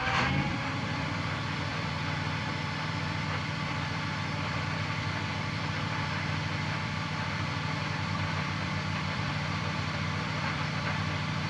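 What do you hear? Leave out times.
Mercedes-AMG GT3's naturally aspirated V8, heard onboard, running steadily at idle with no revving.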